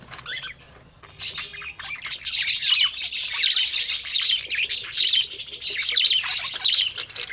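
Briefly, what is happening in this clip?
A flock of budgerigars chattering, a dense stream of rapid high chirps and warbles with a few brief lulls.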